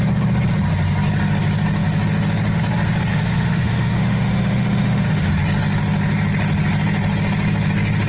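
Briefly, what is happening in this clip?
Chevrolet engine of a 1955 Chevy panel truck running loud through open headers while driving, heard from inside the cab, with its pitch shifting up and down several times as the throttle changes.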